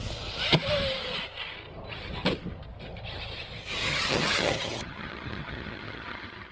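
Traxxas Maxx RC monster truck with a 6S brushless drive, running over grass and loose dirt. There are two sharp knocks, about half a second in and about two and a half seconds in, and a burst of tyre hiss and flung dirt around the middle.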